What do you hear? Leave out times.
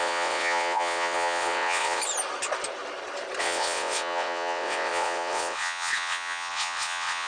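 Kitchen knife cutting through eggplants on a wooden cutting board: scattered knocks and clicks of the blade against the board as the stems are cut off and the eggplants are slit lengthwise.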